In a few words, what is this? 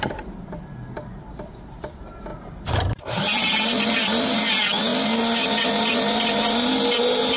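rotary tool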